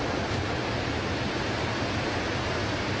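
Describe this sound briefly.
Niagara Falls' plunging water giving a steady, unbroken rushing roar.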